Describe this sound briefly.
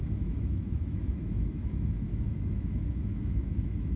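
Steady low rumble of engine and airflow noise inside the cabin of a Boeing 737 on approach with flaps extended, with a faint steady high whine over it.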